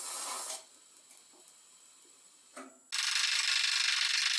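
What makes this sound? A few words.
TIG welder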